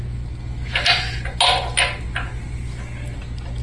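About four light, sharp metallic clicks and knocks in the first half, the second the loudest, as a steel sleeve tool is worked by hand onto the crankshaft nose at the timing chain cover, over a steady low hum.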